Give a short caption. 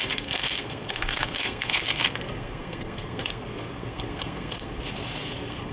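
Foil trading-card packs being torn open and their wrappers crinkling, in irregular rustling bursts.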